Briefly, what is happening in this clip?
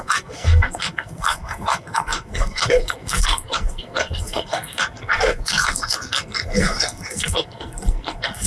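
Close-miked chewing and crunching, with many irregular sharp crunches, as a mouthful of rice, fried fish and raw vegetables is eaten by hand.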